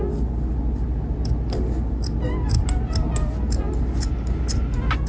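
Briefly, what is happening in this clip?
Scissors snipping through 7/8-inch polyester ribbon, trimming off its ends.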